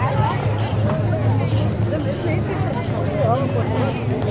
Place Jemaa El Fna, Marrakech, Maroc - Place Jemaa El Fna in the afternoon
During the day, snake charmers, people who shows their monkey, women who put henna on your hands, are in the place
Marrakesh, Morocco, 27 February, ~15:00